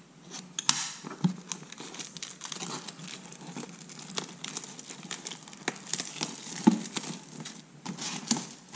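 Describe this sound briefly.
Plastic shrink wrap being slit with a small knife and peeled off a cardboard box, a dense crinkling and crackling with many sharp clicks.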